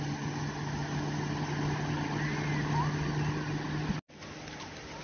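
A steady engine hum, one low note with an overtone, over the wash of surf. About three and a half seconds in it cuts off abruptly, leaving only small waves breaking and washing up the sand.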